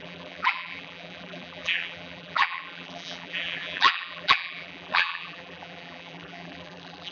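A small Lhasa apso dog barking: about six short, sharp yaps spaced irregularly, which stop a little over halfway through.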